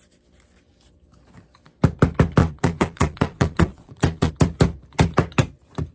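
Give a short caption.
A cobbler's hammer pounding a glued leather shoe piece to set and flatten the bond.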